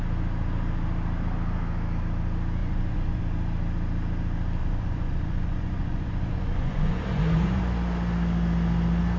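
2020 Ford Transit's diesel engine idling steadily; about six and a half seconds in its speed rises and holds at a higher, slightly louder pitch.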